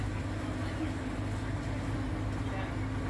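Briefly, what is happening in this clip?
Vintage bus engine running under way, heard from inside the saloon, its note rising and falling as the bus pulls and changes gear.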